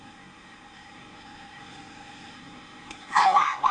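A steady hiss, then about three seconds in a quick run of loud, high-pitched, wavering yelps.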